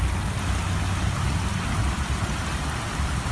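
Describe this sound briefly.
River water rushing over rocks in shallow rapids: a steady rushing noise with a strong low rumble underneath.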